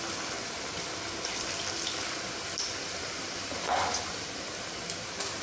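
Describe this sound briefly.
Urad dal pakoras deep-frying in hot desi ghee in a kadhai: a steady sizzle.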